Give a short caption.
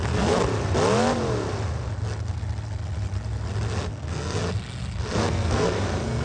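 Several full-size V8 demolition derby trucks' engines revving hard, rising and falling in pitch over and over, with occasional sharp knocks from trucks slamming into one another.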